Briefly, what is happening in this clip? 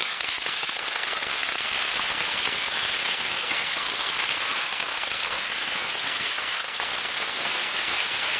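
Ground firework burning on the pavement, crackling densely and continuously with rapid sharp pops.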